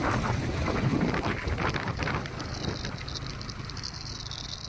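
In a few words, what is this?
motorcycle engine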